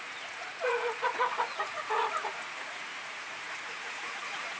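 Chickens clucking in a short run of calls starting about a second in, over the steady hiss of falling rain.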